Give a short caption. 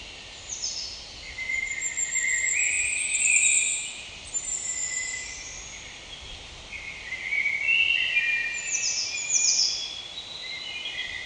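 Several songbirds singing: high chirps, warbles and trills in short phrases that overlap, with brief pauses between them.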